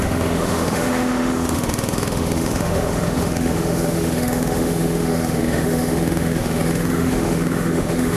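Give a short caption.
Lawn mower engine running steadily at constant speed.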